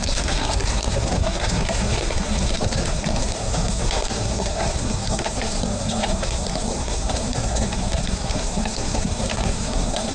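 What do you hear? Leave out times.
Mountain bike rolling along a dirt singletrack: a steady low rumble of tyres and riding noise, with frequent small rattles and clicks as the bike goes over bumps.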